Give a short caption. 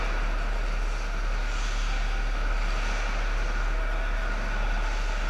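Ice hockey rink during play: a steady wash of skates on the ice over a low steady hum.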